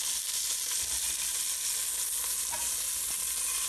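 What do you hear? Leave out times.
Italian sausages sizzling in hot olive oil in a stainless steel pot, a steady hiss, with a few light taps and scrapes of a utensil against the pot as they are lifted out.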